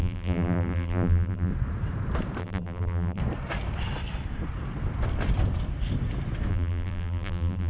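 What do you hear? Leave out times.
Wind buffeting the action camera's microphone: a loud, uneven low rumble throughout, with scattered brief clicks and knocks over it.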